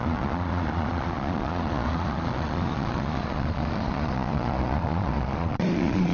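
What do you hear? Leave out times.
Steady road traffic on a multi-lane expressway: car engines and tyre noise from passing vehicles. A heavier, louder engine hum sets in suddenly late on.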